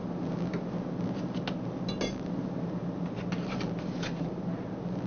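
Small laboratory sample tubes clicking and clinking as they are handled, a handful of sharp ticks with the loudest about two seconds in and a quick cluster a little later.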